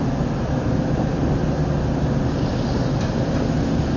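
Steady low rumble aboard a moving ship, with no single event standing out.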